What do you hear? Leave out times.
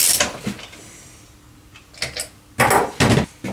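Clattering and clinking of hard objects being handled.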